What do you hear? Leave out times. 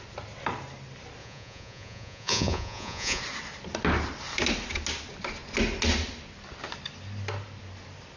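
Plain weaving on a wooden rigid heddle loom: a stick shuttle sliding through the warp threads with a rasping rub, and the heddle knocking sharply as it is shifted between up and down and beaten against the cloth. The rubs and knocks come in irregular rounds, with quieter gaps between.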